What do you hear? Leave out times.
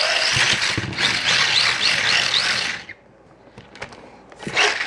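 Micro RC car driving, with its small electric motor whining up and down and its tyres scrubbing on a smooth floor as it drifts and spins donuts, in two runs with a short pause between them.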